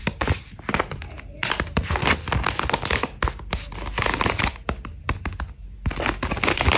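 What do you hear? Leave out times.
Sheets of paper being torn and crumpled by hand in irregular bursts with short pauses, as a homemade paper blind-bag packet is ripped open.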